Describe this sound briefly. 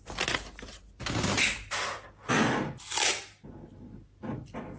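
Close-up handling of kraft cardboard packaging: scattered taps, scrapes and crinkles.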